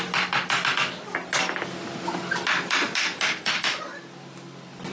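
A mallet knocking on a pine boat frame to drive a joint together: a quick run of sharp knocks, a short pause, then a second run of about seven knocks.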